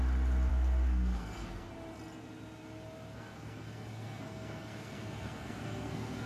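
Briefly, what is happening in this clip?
Diesel engines of asphalt paving machines, an asphalt paver and a tandem steel-drum road roller, running steadily.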